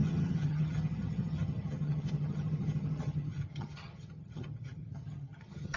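A vehicle engine running with a fast, even pulse, loud at first and fading away over the first few seconds. A sharp click comes near the end.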